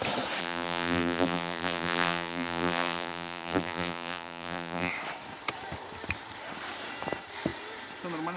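Scattered wooden knocks and scuffs as a beehive is closed up and its snow-covered roof set back in place, with footsteps in snow. A brief low voice sounds near the end.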